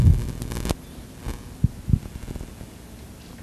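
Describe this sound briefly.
Handling noise on a handheld microphone.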